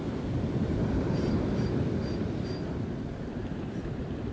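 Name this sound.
sea waves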